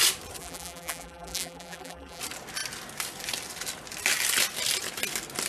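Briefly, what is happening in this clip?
White foam packing sheet and clear plastic being handled and pulled apart while unwrapping a speaker.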